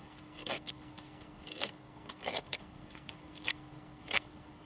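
A knife carving wood, with about a dozen short shaving strokes at an irregular pace of two or three a second.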